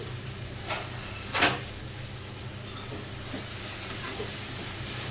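Metal ladle stirring cut cluster beans in a steel pan of hot spiced oil, scraping the pan a few times, the loudest stroke about one and a half seconds in, over a soft sizzle of the beans frying. A steady low hum runs underneath.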